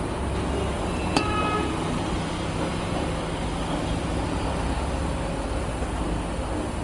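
Steady low rumble of background noise, with a single sharp click about a second in, as the plastic sunglasses are handled.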